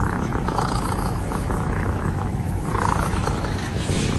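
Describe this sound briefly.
Sphynx cat purring faintly and steadily as it is stroked, a contented low rumble.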